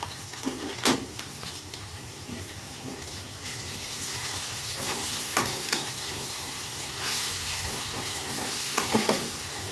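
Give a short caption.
Sliced onions and ginger-garlic paste sizzling in hot oil in an aluminium kadhai.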